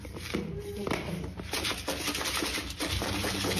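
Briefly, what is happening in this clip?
Bhel puri mix of puffed rice, sev and peanuts rattling inside a lidded plastic bowl as it is shaken by hand to mix it.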